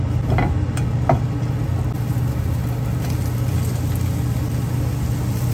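Green onions sizzling faintly in oil in a nonstick frying pan, with a few sharp clicks of a container and utensil against the pan about a second in, then shredded cabbage being dropped into the pan. A steady low hum runs underneath.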